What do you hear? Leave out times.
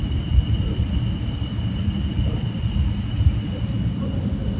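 Steady night-time insect chorus of high, unbroken trills with a faster pulsing trill above them. Under it is a low rumble.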